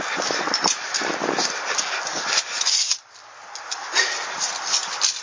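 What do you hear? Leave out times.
Metal fan-shaped leaf rake scraping over bare soil and dead grass in repeated uneven strokes, with leaves and debris rustling.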